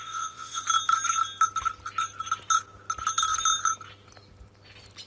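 Plastic bag crinkling in a hand, with a steady high ringing tone underneath; both stop about three and a half seconds in.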